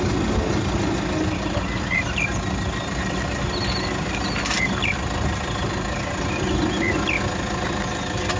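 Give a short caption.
Safari game-drive vehicle's engine idling steadily, with birds chirping now and then and a few sharp clicks.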